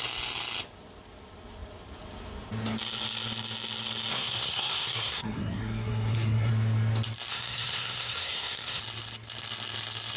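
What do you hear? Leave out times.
Wire-feed welder welding new steel into a rusted trailer frame.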